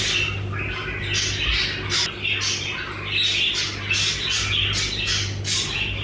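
Pet parakeets chattering, a continuous stream of short high-pitched calls, several a second.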